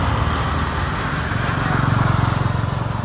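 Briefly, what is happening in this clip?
Motor traffic passing nearby.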